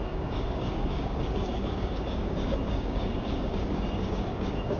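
Steady low rumble and hiss of city street ambience, with a few faint ticks and a thin high tone over it.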